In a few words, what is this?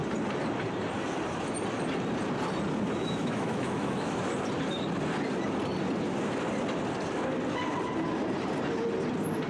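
freight train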